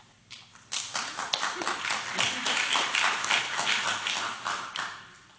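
Audience applause: many hands clapping, starting about half a second in, then dying away shortly before the end.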